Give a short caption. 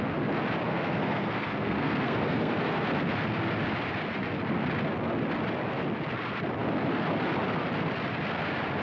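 A steady roar of rushing noise with no separate bangs. It comes from the blast that throws open a Minuteman missile silo's launcher closure door and hurls sand, dirt and snow against a barrier.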